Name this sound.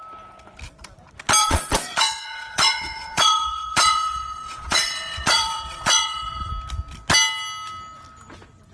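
gunshots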